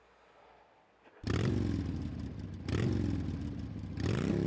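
An engine revved in three blips, each surge climbing and dropping in pitch, starting about one and a half seconds in.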